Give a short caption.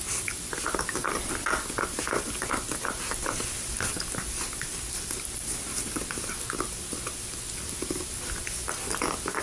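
Corgi puppy gnawing a deer antler: sharp clicking and scraping of teeth on hard antler, in three dense bouts with only scattered clicks in between.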